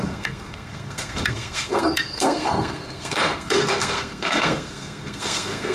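About half a dozen sharp clicks and knocks of a bare Dell 5530 laptop motherboard being handled: lifted, turned over and set back down on a workbench.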